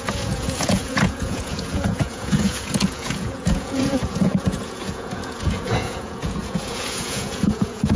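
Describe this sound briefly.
Honeybees buzzing around an opened wooden hive box, with scattered knocks and scrapes as comb is cut out with a bamboo scraper.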